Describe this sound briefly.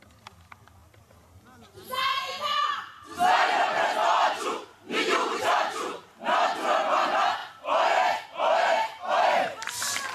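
A unit of soldiers shouting in unison as a drill.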